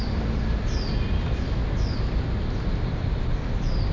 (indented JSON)
{
  "title": "和安公園, Da’an Dist., Taipei City - in the Park",
  "date": "2015-07-30 16:21:00",
  "description": "in the Park, Raindrop, After the thunderstorm",
  "latitude": "25.03",
  "longitude": "121.54",
  "altitude": "17",
  "timezone": "Asia/Taipei"
}